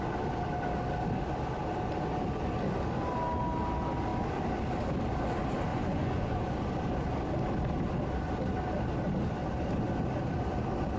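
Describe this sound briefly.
Keihan Electric Railway train running at a steady speed, heard from inside the car.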